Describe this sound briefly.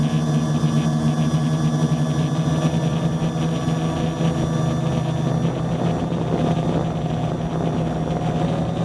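Quadcopter's four 1000 kV brushless motors and 10×4.5 propellers humming steadily in flight, heard from the craft's own camera.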